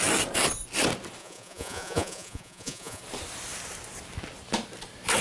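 Razor knife slicing through a corrugated cardboard carton, with a few quick scraping strokes at the start, softer scraping in the middle and another cluster of strokes near the end.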